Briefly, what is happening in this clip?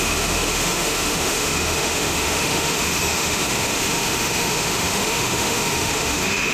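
Steady machine noise of a busy motorcycle workshop.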